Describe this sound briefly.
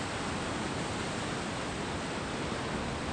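Ocean surf washing onto a beach: a steady, continuous rushing hiss with no distinct wave crashes.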